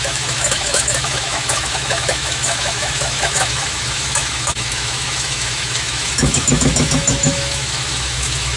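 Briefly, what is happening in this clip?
Noodles sizzling steadily in a hot oiled frying pan.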